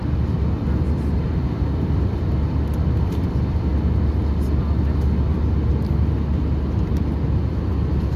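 Steady low rumble with a fainter hiss above it, unbroken and without distinct events: the running noise of a vehicle or aircraft interior.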